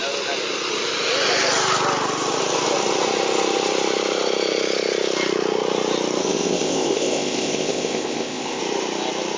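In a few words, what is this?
vehicle engine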